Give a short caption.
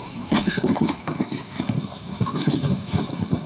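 Goat hooves clattering in irregular knocks as the kids step and hop along a corrugated pipe.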